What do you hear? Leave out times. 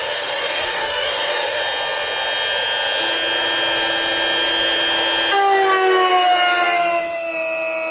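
CNC mill's Bosch router spindle, converted to a shunt motor, whining steadily at speed.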